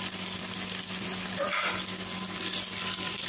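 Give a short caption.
Sliced onions sizzling in hot oil in a kadai, a steady frying hiss with a low hum underneath.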